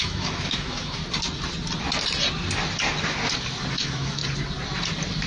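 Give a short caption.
A person eating: scattered soft clicks and smacks of chewing, at irregular intervals.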